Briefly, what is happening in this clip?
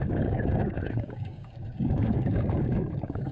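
Scuba diver breathing through a regulator underwater.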